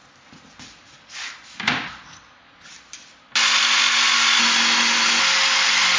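A few light knocks, then a little over halfway through a corded jigsaw starts abruptly and runs steadily, cutting across a laminate floor plank.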